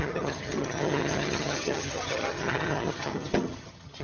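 Murmur of a group of people getting up and moving, with clicking and clattering of plastic toy bricks as they are stirred and picked out of trays.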